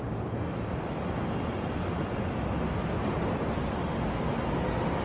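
Chicago 'L' Green Line train pulling into an elevated station: a steady rumble of steel wheels on the rails that grows gradually louder as it nears.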